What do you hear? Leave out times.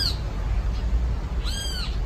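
An animal calling over and over.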